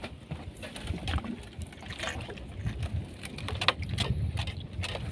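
Irregular knocks and bumps on a small wooden fishing boat over a low rumble, the sound of the boat and its catch being moved about and handled.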